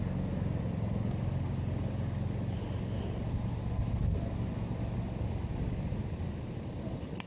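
Steady, high-pitched chorus of meadow insects trilling without a break, over a low rumble, with a single sharp click near the end.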